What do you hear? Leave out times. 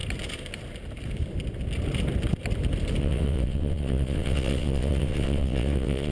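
Mountain bike ridden fast downhill on a dirt and rock trail, heard from a helmet-mounted camera: a low rush of wind on the microphone with tyres crunching over dirt and stones and the bike rattling and knocking over bumps.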